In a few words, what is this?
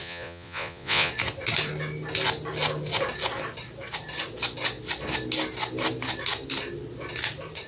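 brush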